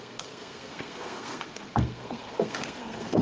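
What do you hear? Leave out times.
After a brief silence, knocks, bumps and rustling as a person shifts his weight and sits up on a wooden truck flatbed, close to the microphone.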